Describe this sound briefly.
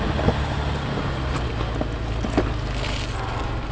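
Off-road vehicle's engine running steadily at low speed, with a few sharp knocks.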